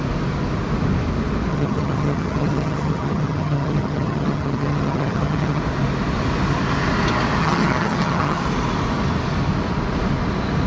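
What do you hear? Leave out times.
Car driving through city traffic.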